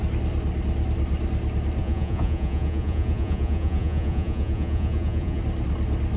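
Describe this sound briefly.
Corvette Stingray's 6.2-litre V8 idling steadily with an even low pulse while the power-retractable hardtop closes, a few faint mechanical clicks from the roof mechanism over it.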